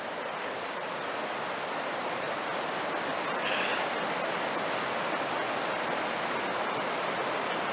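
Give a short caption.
Rushing mountain creek.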